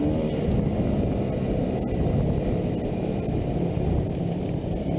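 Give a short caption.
Dirt bike engine running hard along a trail, its revs rising and falling with throttle and gear changes.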